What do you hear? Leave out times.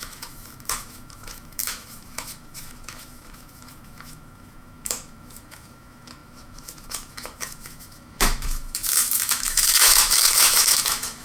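Trading cards handled and flicked through with light scattered clicks.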